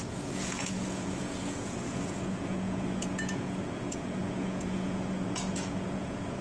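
Metal tongs clinking against a steel sauté pan while serving pasta: a few sharp clinks in the first second, then occasional lighter taps. A steady low hum runs underneath.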